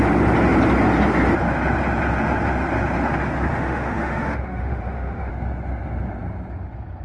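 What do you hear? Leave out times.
Belarus MTZ-50 tractor's diesel engine running a corn-shelling machine off its power take-off: a loud, steady mechanical din with the rush of grain through the machine.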